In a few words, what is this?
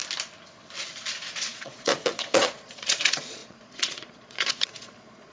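plastic packaging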